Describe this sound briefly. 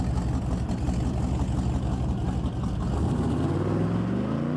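A muscle car's V8 engine running hard at high revs.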